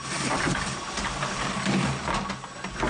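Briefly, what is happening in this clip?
Small electric motor of a motorised LEGO steam locomotive whirring with a steady whine as the train runs along plastic track, with irregular clicks and knocks of the wheels and cars.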